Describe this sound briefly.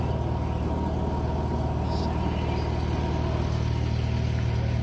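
Motorboat engine running steadily, a constant low drone.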